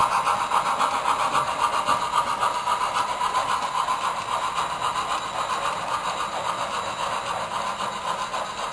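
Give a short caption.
Bachmann model Mikado steam locomotive and its train running on model railway track: a steady mechanical whir and rattle of motor, gears and wheels on the rails.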